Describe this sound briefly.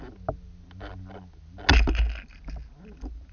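Underwater sound through an action camera's housing: a low wavering drone with scattered clicks and knocks as large jointed lures are retrieved past the camera.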